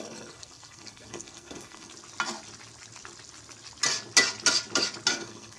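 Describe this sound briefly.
Slotted spatula stirring and scraping through thick chili sauce in a wok, with a faint simmering sizzle.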